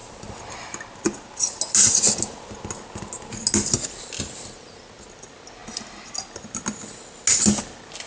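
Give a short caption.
Flush cutters snipping off soldered resistor leads on a circuit board.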